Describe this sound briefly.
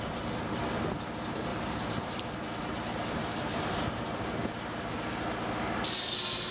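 Antique belt-driven circular sawmill running: the large blade spins free over a steady machinery hum.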